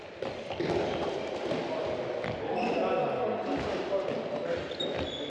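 A handball being thrown and caught two-handed, with a few sharp smacks of the ball on hands in an echoing sports hall, over voices.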